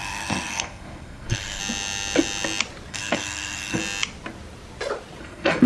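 Three short bursts of a high electric whine, each about a second long, then one loud clunk near the end as a circuit board is pulled out of the power amplifier's metal chassis.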